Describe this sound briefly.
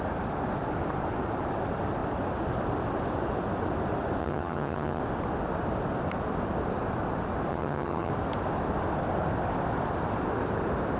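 Steady rush of fast-flowing river water from the Bow River's rapids above Bow Falls, a dense, even roar that does not let up.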